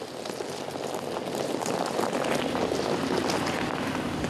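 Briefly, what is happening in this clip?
Aston Martin DBX on a dirt track, its engine running steadily under a dense crackle of tyres crunching over dirt and small stones and brushing through plants.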